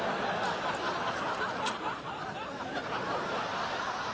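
Studio audience laughing, a steady mass of many voices.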